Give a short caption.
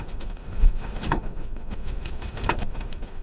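Socket wrench working on the rusted 19 mm nut of an MG TF rear track rod end ball joint: scattered clicks and knocks over a steady rushing noise. The nut is too stiff, so the ball joint has popped and spins instead of the nut unscrewing.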